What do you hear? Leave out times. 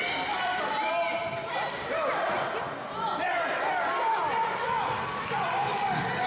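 Youth basketball game: a basketball bouncing repeatedly on a gym floor, amid shouting voices of players and spectators.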